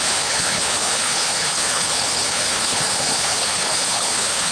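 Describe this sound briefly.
Evening outdoor ambience of chirping insects.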